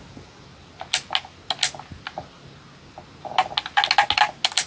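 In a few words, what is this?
clicking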